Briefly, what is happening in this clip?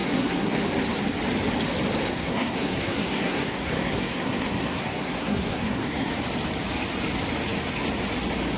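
Fountain jets splashing steadily into a shallow pool.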